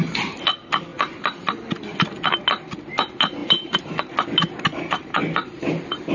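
Iron pestle pounding ginger and garlic in an iron mortar (hamandista): sharp metallic clinks about four times a second, starting about half a second in and stopping near the end.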